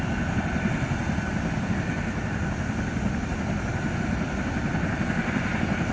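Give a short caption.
Boeing CH-47F Chinook's twin turboshaft engines idling: a steady turbine whine over a low rumble.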